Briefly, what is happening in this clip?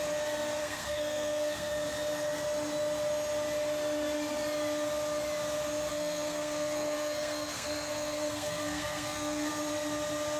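A machine running steadily with a loud whir and a held whine.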